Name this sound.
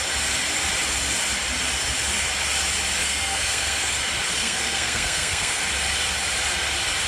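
dump truck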